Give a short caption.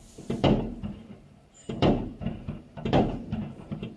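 Fireworks going off outside.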